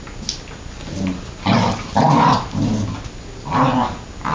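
Cardigan Welsh Corgis growling at each other in rough play, in several bursts, the loudest about one and a half seconds in.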